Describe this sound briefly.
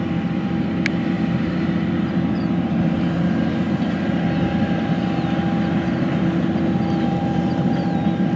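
John Deere 9520RX four-track tractor's diesel engine running steadily under load as it pulls a wide corn planter, growing louder as it comes closer.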